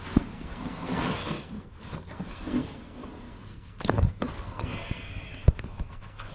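Scrambling noise from a handheld camera moving up sandstone rock: scattered knocks and scuffs over a low rumbling rustle, with the heaviest thump a little before four seconds in.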